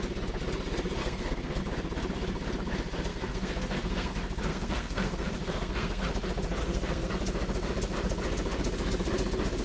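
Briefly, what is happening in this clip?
Steam-powered rotary snowplough (the DFB's R12) working through deep snow, its steam-driven rotor and running gear making a steady mechanical clatter mixed with the rush of snow being thrown. It grows steadily louder as the plough approaches and passes close by.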